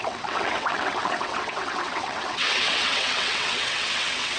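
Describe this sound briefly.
Potato sticks sizzling and crackling in hot oil in a frying pan, the sizzle starting sharply as they go into the oil, with a dense spatter of fine pops.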